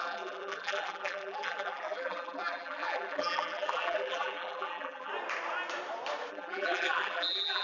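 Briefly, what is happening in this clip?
Live basketball play in an echoing gym: a ball dribbling and bouncing on the hardwood floor, with players and coaches shouting throughout.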